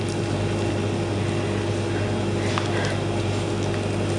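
Hands mixing a soft flour-and-water dough in a ceramic bowl: a few faint squishes and light taps over a steady low hum.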